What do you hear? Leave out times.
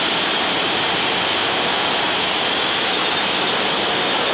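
Foundry shakeout grate and steel apron conveyor running, carrying freshly knocked-out castings: a loud, steady machine noise.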